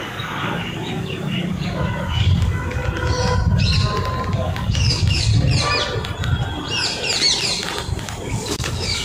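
Many small birds chirping and twittering in quick, pitch-bending notes, thickest in the second half, over a low, uneven rumble.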